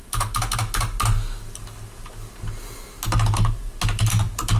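Typing on a computer keyboard: a run of quick keystrokes, a pause of about two seconds with only a few keys, then another fast run of keystrokes near the end, deleting placeholder text and entering a name.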